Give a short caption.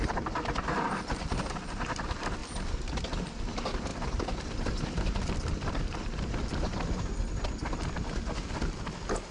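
Specialized Stumpjumper Evo Pro mountain bike being ridden fast down a dirt trail: tyres rolling over the ground with a constant rattle and clatter from the bike, and a low rumble.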